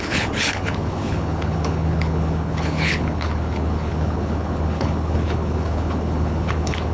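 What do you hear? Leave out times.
Quick-release bar clamps being handled and tightened on a wooden post: faint scattered clicks from the trigger mechanisms, with a few short scrapes of the clamps against the wood.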